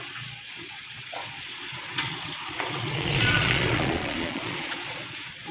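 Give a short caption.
Chicken pieces deep-frying in hot oil in an iron kadai: a steady sizzling, bubbling hiss that swells and fades. A few sharp clicks of the metal skimmer against the pan.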